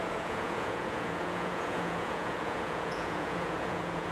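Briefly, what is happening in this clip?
Steady rumble and hum of a Chicago Transit Authority Morrison-Knudsen 3200-series subway train at the platform, with no rise or fall in pitch.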